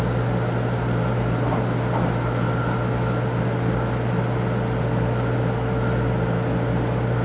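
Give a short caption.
Inside the passenger cabin of a 500 series Shinkansen running at speed: a steady low rumble and hum of the train, with a faint steady whine above it.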